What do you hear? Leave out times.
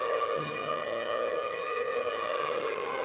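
1960s W.S. Darley Model 2T dual-tone electric civil defense siren sounding a slow wail.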